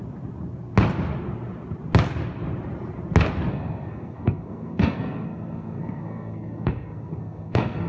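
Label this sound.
fireworks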